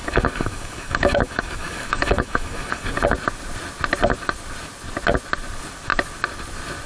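Footsteps of a person walking on pavement: a short knock about once a second, in a steady walking rhythm.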